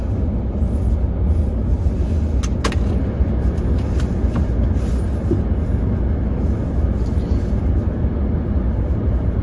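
Low steady rumble of a car idling, heard inside the cabin, with two faint clicks about two and a half seconds in.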